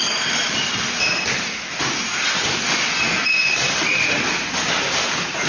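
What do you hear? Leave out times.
Thuds of gloved strikes and bodies landing on the training mats during sparring and grappling, over a steady, noisy gym din.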